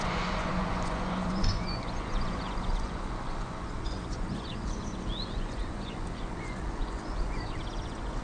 Neustift im Stubaital, Österreich - ziege & stubaitalstrasse